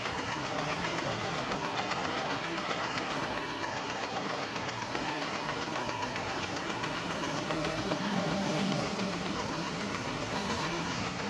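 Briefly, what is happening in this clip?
The engine of a truck-mounted boom crane running steadily while the boom raises the work basket, with a few brief swells in engine speed.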